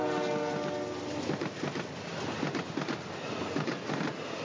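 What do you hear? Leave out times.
Diesel passenger train going by: first the rumble of the locomotive and wheels.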